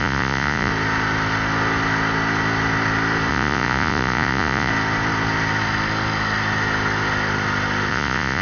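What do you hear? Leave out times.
Motorcycle engine running under way, heard from on board the bike, its pitch drifting gently up and down with throttle.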